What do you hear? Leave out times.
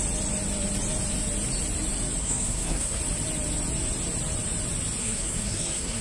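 Steady outdoor background noise: a low rumble under a constant high hiss, with no distinct event standing out.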